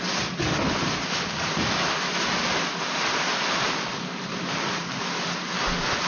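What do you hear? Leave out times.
Packing material being pulled and handled out of a shipping box: continuous crinkling and rustling.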